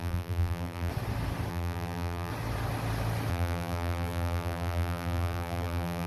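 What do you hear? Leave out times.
Sand dredger's engine-driven pump running with a steady low drone, over the hiss of water jets spraying into wet sand.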